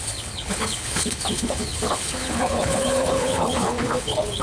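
American Buckeye hens clucking softly, with a drawn-out call about three seconds in. A string of faint, quick high chirps comes in the first second, and light clicks and rustles sound from the straw underfoot.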